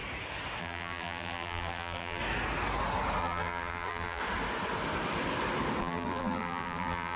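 A vehicle going by, its noise swelling over about four seconds and then easing off slowly.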